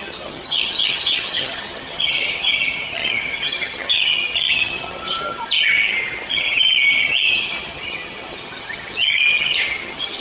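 Small birds chirping in quick repeated phrases, with several louder bursts about halfway through and near the end, over a steady background hiss.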